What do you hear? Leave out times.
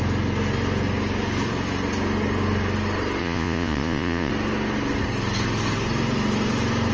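Petrol walk-behind lawn mower engine running steadily under load while cutting grass.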